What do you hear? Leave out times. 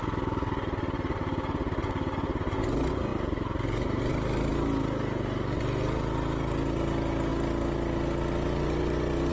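Tillotson 212E single-cylinder four-stroke engine on a Mega Moto 212 minibike, running under throttle while the bike is ridden. The engine note holds steady, with short dips a few times as the throttle is eased and reopened.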